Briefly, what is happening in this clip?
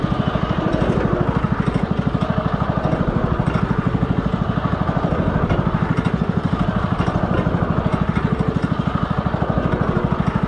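Small tractor engine running at a steady speed with an even, rapid beat while it drives in circles.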